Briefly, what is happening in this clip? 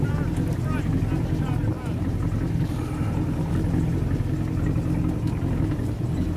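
A boat's engine running steadily with a low, even hum, with faint voices calling across the water.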